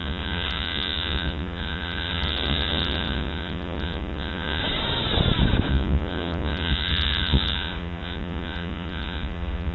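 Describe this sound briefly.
Wind buffeting a small camera's microphone: a steady low rumble.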